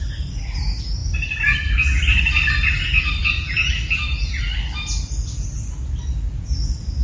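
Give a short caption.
Birds chirping and calling in quick, irregular short notes, over a steady low rumble.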